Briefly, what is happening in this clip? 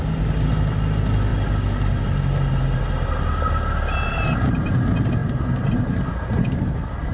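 Cessna 170B's six-cylinder Continental engine and propeller heard from inside the cockpit during a landing.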